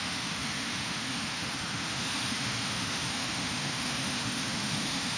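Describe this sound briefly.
Heavy tropical-storm rain pouring down steadily on trees and ground, a loud, even hiss.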